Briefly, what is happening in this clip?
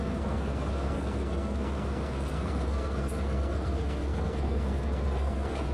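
Norfolk Southern diesel locomotives passing close by under power, engines giving a steady low drone over the clatter of the train.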